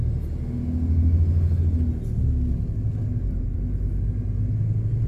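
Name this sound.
vehicle engine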